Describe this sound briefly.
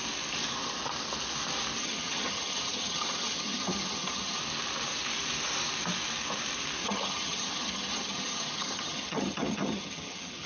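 Morels, eggs and green onion sizzling in a frying pan as a wooden spatula stirs them, with scattered light clicks and scrapes.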